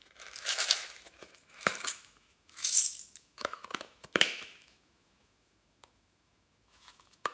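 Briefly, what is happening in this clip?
Hands handling small plastic toy containers: an irregular series of sharp clicks, snaps and rattles as they are opened, with short rustles of small items such as glitter and beads tipping into a glass dish.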